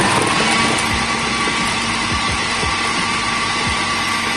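Electric food processor running at speed, its blade chopping onions and green chillies in the plastic bowl: a steady motor whine over a dense chopping noise.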